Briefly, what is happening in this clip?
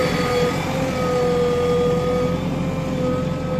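JCB 3DX backhoe loader's diesel engine running under load with a steady whine that wavers slightly as the backhoe arm digs a trench. A few sharp metallic knocks come from the arm and bucket.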